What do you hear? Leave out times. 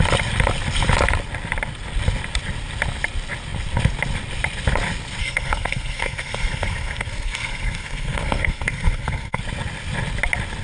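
Mountain bike riding over a wet, muddy, slushy trail.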